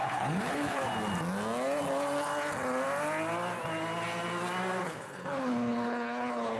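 BMW E36 3 Series rally car's engine revving hard through a tight corner: the revs dip, then climb as it powers out, with brief tyre squeal. The note breaks off for a moment about four and a half seconds in at a gear change and carries on at steady high revs as the car pulls away.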